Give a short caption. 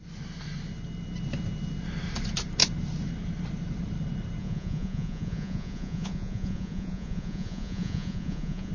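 Mercedes E320 CDI diesel cranking on its starter in −26 °C cold, with dashboard warning beeps.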